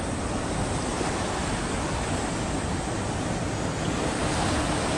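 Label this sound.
waves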